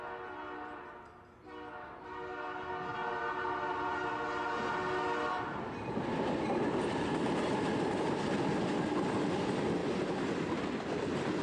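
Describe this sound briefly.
Diesel locomotive air horn sounding a chord in three blasts, the last one the longest, from the SD60 leading a Soo Line unit grain train.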